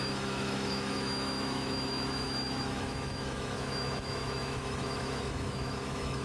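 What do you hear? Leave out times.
Steady machine drone with a constant high-pitched whine, holding one unchanging pitch throughout.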